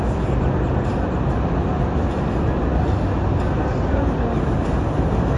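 Steady low rumble of harbour background noise, even throughout with no distinct events.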